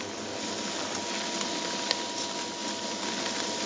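Dry risotto rice trickling and pattering into a hot stockpot of softened onion and mushrooms, over the steady hiss of the pan cooking, with a faint steady whine behind it.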